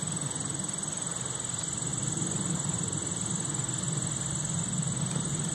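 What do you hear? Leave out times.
Steady high-pitched trilling of an insect chorus.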